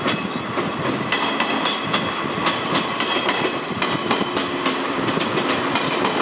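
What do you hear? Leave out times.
Seven-car 115 series electric train passing, its wheels clicking over rail joints in a steady clickety-clack.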